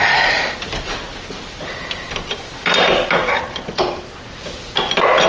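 Wrench clicking and scraping against the high-pressure power steering line fitting on a steering gearbox as the line nut is loosened, in several short bursts.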